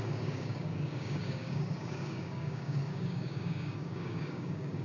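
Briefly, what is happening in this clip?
Steady low rumble of a car heard from inside its cabin as it creeps along in heavy traffic.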